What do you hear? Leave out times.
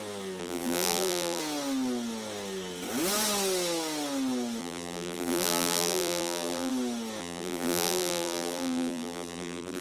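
Aprilia RS125's Rotax 122 two-stroke single, fitted with a Cinquini expansion-chamber exhaust and DLR silencer, revved while standing still.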